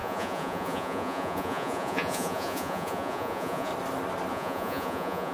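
Express passenger boat's engines running with a steady, even hum, with a few faint clicks and a brief high chirp about one and a half seconds in.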